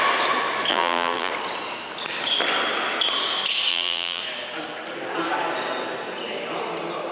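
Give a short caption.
Badminton being played in a large hall that echoes: repeated sharp racket hits on the shuttlecock, sneakers squeaking on the wooden court floor, and voices in the background.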